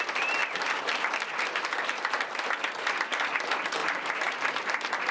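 Audience applauding steadily: many people clapping at once in a dense, even stream of claps.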